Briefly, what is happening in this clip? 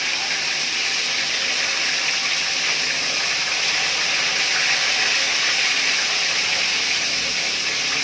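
Galunggong (round scad) frying in hot oil in a wok, a steady sizzling hiss as the fish browns.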